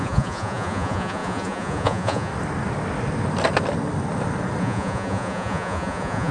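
Steady low rumble of wind on the microphone with water lapping at the surface, and a few light clicks about two seconds and three and a half seconds in. No motor is heard running.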